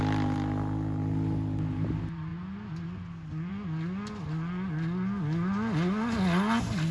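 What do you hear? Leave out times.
Racing side-by-side UTV engines revving hard as the vehicles tear past on a dirt course. The pitch climbs and drops again and again with throttle and gear changes, and the sound switches abruptly a few times as different vehicles come through.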